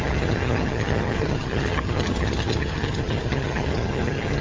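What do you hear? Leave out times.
Mountain bike rolling along a rough dirt road strewn with loose stones: a steady, loud rumble of tyres on dirt and gravel, with the bike rattling over the bumps.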